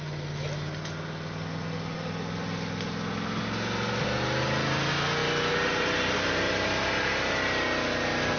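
Engine of a modified off-road 4x4 working at low speed as it crawls over rough ground, getting steadily louder as it comes closer. The revs pick up and rise about halfway through.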